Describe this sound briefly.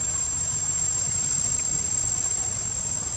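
Steady, high-pitched drone of insects, one unbroken tone with no pauses, with a faint low rumble beneath.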